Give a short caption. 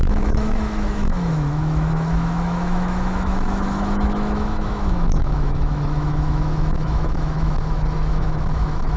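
Car engine heard from inside the cabin, accelerating away.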